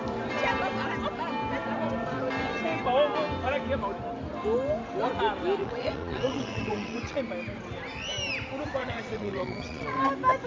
Christuskirche, Hamm, Germany - Yes Afrika Festival bells...
… a further mix of bells and Festival sounds…. … it’s the Yes Afrika Festival 2014…